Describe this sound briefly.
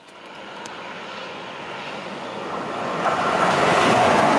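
LNER Azuma high-speed train passing through the station at speed.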